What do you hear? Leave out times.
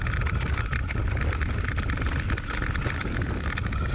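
Mountain bike descending a rough gravel trail at speed: steady wind noise on the microphone over the tyres rolling across loose stones and the bike rattling.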